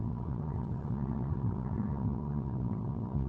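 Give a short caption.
Car driving along a city street, heard from inside the cabin.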